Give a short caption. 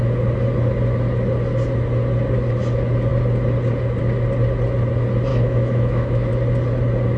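Steady low mechanical hum with a constant hiss, unchanging throughout, with a few faint clicks scattered through it.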